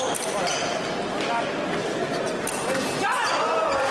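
Fencing hall between touches: scattered sharp knocks and footfalls on the piste, with voices in a large reverberant hall. A louder voice calls out about three seconds in.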